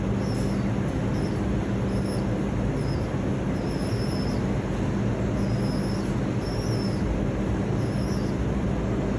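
Steady rumble of a subway station, with short high-pitched squeals coming and going over it.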